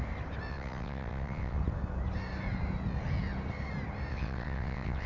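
A flock of gulls calling, many short overlapping cries, from birds circling overhead and resting on the river. A steady low rumble runs underneath.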